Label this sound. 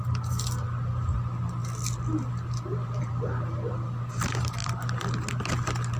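snack wrapper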